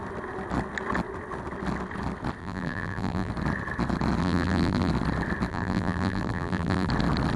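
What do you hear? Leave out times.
Riding noise from a bicycle in motion: a steady rolling hiss with a few sharp clicks and knocks.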